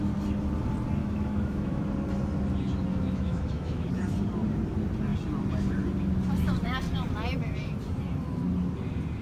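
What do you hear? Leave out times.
A city bus driving along, heard from inside the cabin.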